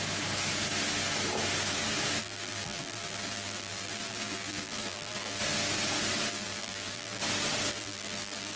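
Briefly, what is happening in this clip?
Chopped leafy greens sizzling with a steady hiss as they fry in a wok and are stirred.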